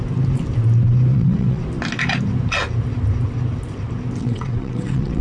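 A person chewing a mouthful of spaghetti. Between one and a half and two and a half seconds in comes a quick run of sharp clicks and then one more, the fork knocking against the metal bowl.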